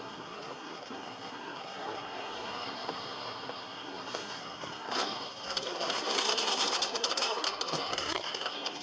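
Steady rush of vehicle road noise that grows louder about five seconds in, with a dense run of sharp clattering knocks until about nine seconds in.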